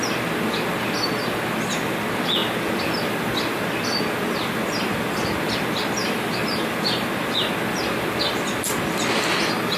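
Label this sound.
chirping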